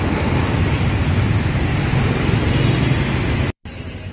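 Steady street traffic noise with a low rumble of passing vehicles, which cuts off suddenly about three seconds in to a much quieter background.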